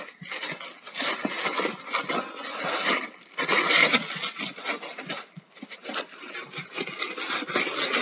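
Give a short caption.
White paper wrapping rustling and crinkling as hands tear it open and pull it off a boxed doll. It comes in stretches with brief pauses.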